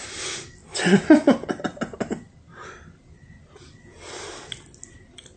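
Close-up eating sounds: a breath, then a run of wet mouth clicks and smacks as a forkful of food goes into the mouth, and another breath a few seconds later.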